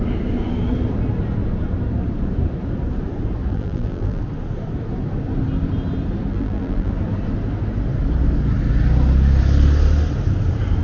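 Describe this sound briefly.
Night city street ambience: a steady low traffic rumble.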